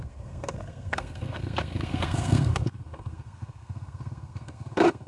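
Plastic clips and body panels of a Yamaha Mio i 125 scooter's front cowling clicking and scraping as they are pried apart by hand, with one loud snap about five seconds in. A motorcycle engine runs in the background.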